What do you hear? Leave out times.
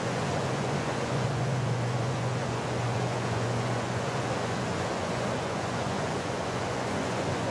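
Waterfall running high with heavy whitewater: a steady, unbroken rush of falling water.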